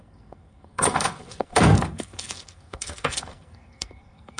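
A wooden door is opened and then shut, with a thunk about two seconds in, followed by a few quieter knocks and rustles.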